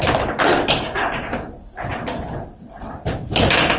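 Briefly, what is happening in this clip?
Table football being played: irregular sharp clacks and knocks as the plastic men strike the ball and the rods are jerked and shot across the table.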